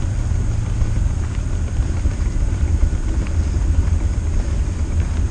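Low, fluctuating rumble of wind buffeting the microphone of a camera on a moving bicycle, mixed with the roll of the ride along a paved path.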